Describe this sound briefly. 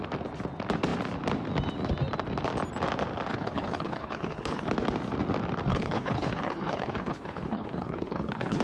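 Fireworks display: many bangs and crackling bursts in quick succession, with no pause.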